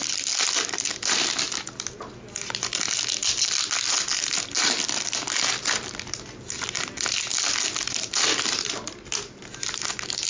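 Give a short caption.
Foil trading-card pack wrappers being torn open and crinkled by hand, one pack after another, in repeated crackling bursts with short pauses between them.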